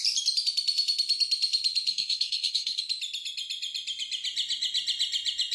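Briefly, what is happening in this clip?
Lovebird singing a long ngekek.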